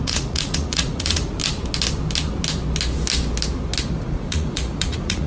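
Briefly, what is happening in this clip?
Long fingernails tapping rapidly on a speckled countertop.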